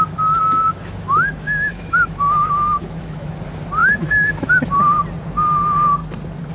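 A man whistling a tune. The same phrase comes three times, each a quick upward slide to a high note followed by two longer, lower held notes. A few short notes follow near the end.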